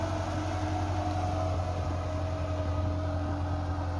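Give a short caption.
Massey Ferguson 375 tractor's Perkins four-cylinder diesel engine running steadily under load as it drags a leveller board through flooded mud, puddling a rice field.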